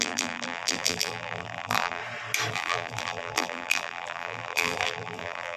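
A metal spatula scraping and clinking against a metal kadhai while stirring a thick sauce, with irregular sharp clicks every second or so.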